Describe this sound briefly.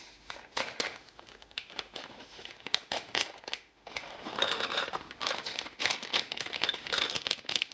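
Dishes, cutlery and packaging being handled: scattered clicks and clinks.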